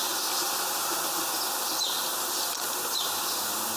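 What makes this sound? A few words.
bird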